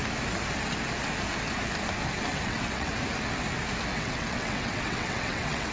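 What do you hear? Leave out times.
Floodwater in a swollen river rushing past in a loud, steady rush that does not let up.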